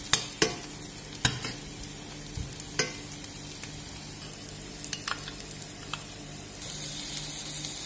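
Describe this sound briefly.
Metal spoons clinking and scraping against a stainless steel frying pan as smashed baby potatoes are turned, over a steady sizzle of potatoes frying in olive oil.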